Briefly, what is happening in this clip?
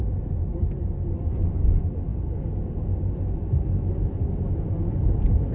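Toyota Corolla driving on a slushy, snow-covered road, heard from inside the cabin: a steady low rumble of tyre, road and engine noise.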